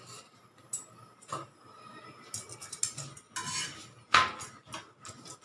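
Metal spatula clinking and scraping against an iron tawa as a roti is turned over: scattered clicks, a quick run of them in the middle, and one sharp clank, the loudest, nearly four and a half seconds in.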